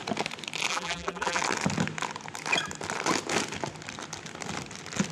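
Clear plastic bag crinkling as hands pull a box out of it, a dense run of crackles that is loudest in the middle.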